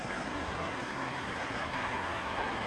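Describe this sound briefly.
Diesel trains passing close by: a pair of Class 37 locomotives with English Electric V12 engines hauling tank wagons, and a Class 158 diesel multiple unit.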